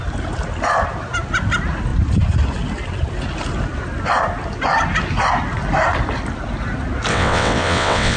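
A dog barking: a couple of short barks early, then a run of four about half a second apart. Near the end comes a rush of noise, with a single low thump earlier on.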